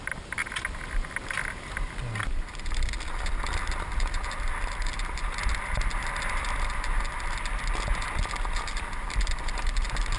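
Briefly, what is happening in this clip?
Skates scraping and gliding over snow-covered natural lake ice, with wind rumbling on the microphone and scattered short knocks, likely pole plants.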